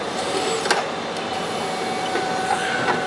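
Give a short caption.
Forklift raising its mast: a steady mechanical whine from the lift drive.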